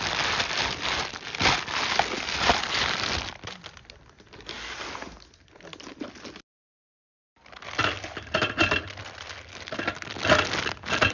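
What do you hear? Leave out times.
Plastic wrapping crinkling and rustling as mixer grinder jars and parts are handled out of their packaging, with a few light clinks of stainless steel.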